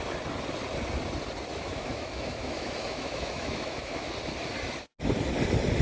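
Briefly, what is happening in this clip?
Sea surf breaking and washing onto a sandy beach, with wind buffeting the microphone.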